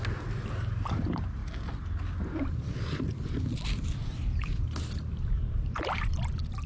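Water splashing and sloshing against a kayak as a guitarfish is lowered into the water and released, with small knocks on the hull over a steady low wind-and-water rumble. A louder splash comes about five and a half seconds in, and the sound stops abruptly near the end.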